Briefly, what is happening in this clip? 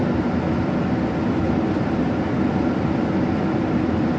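Airliner cabin noise in flight: a steady low drone of engines and rushing air.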